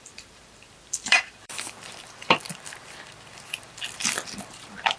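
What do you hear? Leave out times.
Knife cutting up a raw whole chicken in a metal bowl: scattered crunches and sharp clicks as the blade works through skin and joints.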